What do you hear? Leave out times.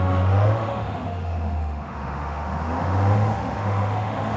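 Timberjack 230 log skidder's diesel engine working as it approaches along the trail.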